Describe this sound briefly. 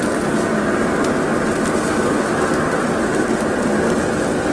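Tomahawk steaks sizzling on the grate of a Recteq RT-B380 Bullseye pellet grill over a flaring grease fire: a steady, dense sizzle and crackle of burning fat.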